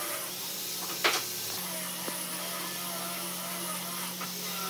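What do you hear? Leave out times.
Steady workshop hum with a few sharp knocks of wood being handled.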